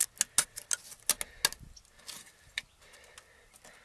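A quick run of sharp, irregular clicks and crackles, thickest in the first two seconds and then a few sparser ones: fingers picking and flicking at cracked, flaking body filler (Bondo) along the lower edge of a wrecked Corvette's fiberglass body.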